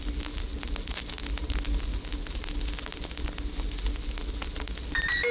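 Vinyl LP surface noise in the lead-in groove between tracks: a steady hiss scattered with crackles and pops over a low rumble and a faint hum. About five seconds in, the first ringing mallet-percussion notes of the next track come in.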